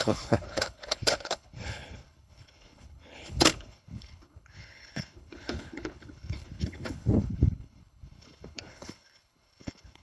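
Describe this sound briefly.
Radio-controlled rock crawlers' electric motors and geared drivetrains running in irregular bursts during a rope recovery, with tyres and chassis scraping over rock and short quiet pauses between pushes.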